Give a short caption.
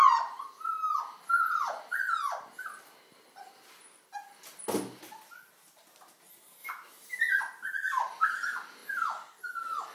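A puppy crying in short, high, falling whimpers, in two bouts, because its head is stuck in a cardboard tissue box.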